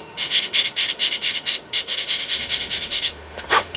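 Sanding sponge rubbed quickly back and forth with light pressure over the plastic edge of a model aircraft wing, profiling the edge left by the sprue. The strokes come at about five a second, stop a little over three seconds in, and are followed by one last stroke.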